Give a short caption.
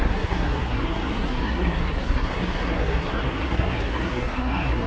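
Steady high-street traffic noise, led by a low engine rumble from heavy vehicles such as buses.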